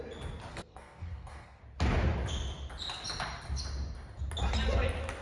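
Table tennis rally: the celluloid-type hardball ticking off bats and table, with heavy footfalls on the wooden floor and short high squeaks of shoes.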